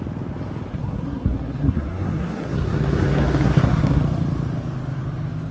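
A vehicle engine running steadily, growing louder around the middle and then easing off again, with two short knocks about one and a half seconds in.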